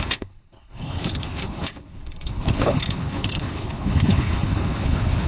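Ratchet wrench clicking in short runs, with metal clinks and rustling, as it turns a bolt on the alternator mount.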